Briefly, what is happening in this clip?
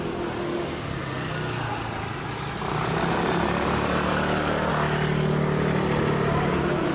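A motor vehicle engine running.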